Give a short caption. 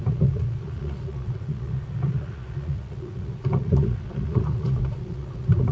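Boat's Volvo Penta D4-225 diesel engine running steadily at low speed, with water splashing against the hull and scattered small knocks.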